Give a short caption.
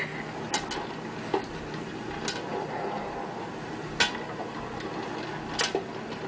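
Popcorn popping in a pot under a glass bowl on a stove.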